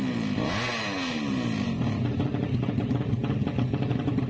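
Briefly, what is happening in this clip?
Tuned single-cylinder four-stroke engine of an MX-class 200cc drag motorcycle running on its stand, its revs wavering up and down.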